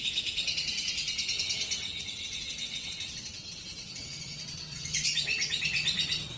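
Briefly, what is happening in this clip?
Caged lovebirds singing the long, fast, high rattling trill that keepers call "ngekek".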